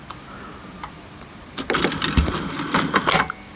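CD player transport ticking and whirring faintly as the disc spins up and the laser pickup seeks, starting about halfway through, with one sharper click near the end. The drive is reading the disc again after a small turn of the laser power trimmer.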